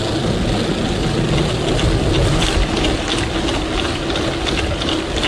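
Gravel bike tyres humming on the deck of a suspension bridge: a steady, droning tone with scattered light ticks.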